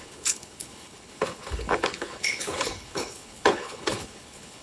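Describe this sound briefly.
Hands handling the plastic body shell of a radio-controlled truck: scattered light taps, clicks and brief rustles.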